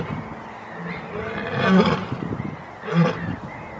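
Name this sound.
lion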